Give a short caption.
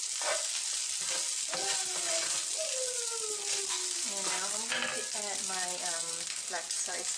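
Fried rice sizzling in a hot cast-iron skillet while a spatula stirs and turns it, with frequent irregular scrapes and knocks of the spatula against the pan.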